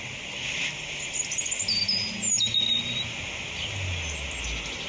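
Small birds chirping in the background, a few short high calls about one and a half to two and a half seconds in, over a steady hiss.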